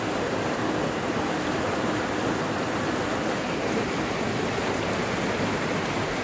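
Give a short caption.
Heavy typhoon rain pouring steadily on roofs and a wet concrete yard, an even, unbroken hiss of rain.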